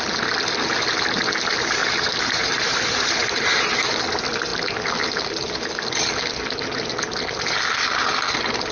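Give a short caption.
A large pot of thick onion base gravy simmering on the stove, bubbling with scattered small pops over a steady rushing hiss.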